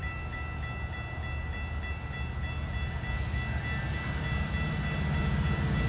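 Diesel freight train approaching, its low engine rumble growing steadily louder. A steady high tone sounds throughout.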